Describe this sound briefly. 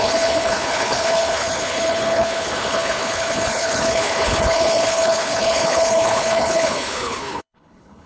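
Airbot Supersonics Aura cordless stick vacuum running with a steady motor whine and the rush of air.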